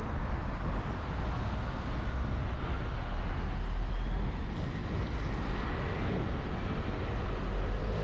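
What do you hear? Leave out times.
Road traffic at a busy city crossing: cars and double-decker buses passing, a steady rumble of engines and tyres.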